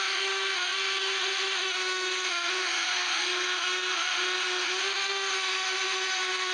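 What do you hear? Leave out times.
Small 180-size FPV racing quadcopter's motors and propellers whining steadily at a high pitch, heard up close from the onboard camera.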